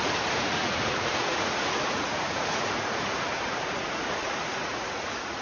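Ocean surf rushing, swelling to its loudest about a second in and then slowly easing.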